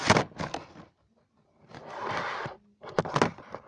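Handling noise from a laptop being moved and tilted close to its built-in microphone: a cluster of knocks and taps, a brief rubbing noise about two seconds in, then more knocks.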